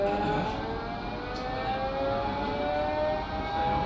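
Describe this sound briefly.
Blackpool Flexity 2 tram's electric traction drive whining as the tram gathers speed, the whine rising slowly in pitch over a steady low rumble from the running gear.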